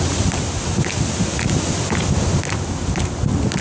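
Hard-soled dress boots striding on paving, sharp heel strikes about twice a second, over a low outdoor rumble.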